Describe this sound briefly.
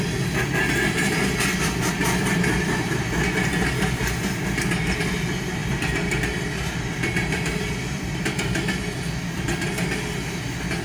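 BNSF coal train's hopper cars rolling past a grade crossing, a steady rumble of wheels on rail heard from inside a car.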